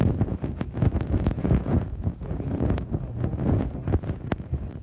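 Wind buffeting the microphone, a dense low rumble with many irregular crackling knocks and clicks.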